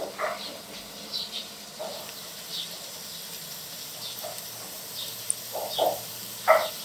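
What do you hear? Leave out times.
Piped batter frying in shallow hot oil: a steady sizzle with scattered short crackles and pops.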